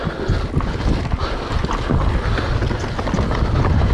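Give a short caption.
Mountain bike descending rocky singletrack at speed: tyres rolling and crunching over stone with frequent clicks, knocks and rattles from the bike, under a steady rumble of wind on the microphone.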